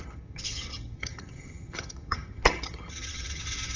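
Small 3D-printed plastic trays clicking and tapping against each other as they are stacked and set down on a wooden tabletop: a few separate sharp clicks, the loudest about two-thirds of the way through.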